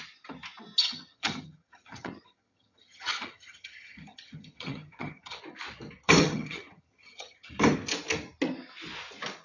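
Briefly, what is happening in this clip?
Boer-cross goats bleating as they are loaded into a wooden slatted crate on a pickup bed, with repeated knocks and thuds of hooves and bodies against the wooden floor and slats.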